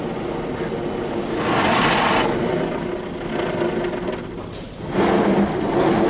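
Mark VII SoftWash XT automatic car wash working over the car during its soft-cloth brush pass, heard from inside the cabin: a steady rush of brushes and water spray over a low machine hum. It swells louder about one and a half seconds in and again around five seconds in.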